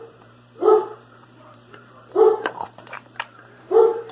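A dog barking: four short, single barks spaced about one to one and a half seconds apart, with a few faint light clicks between them.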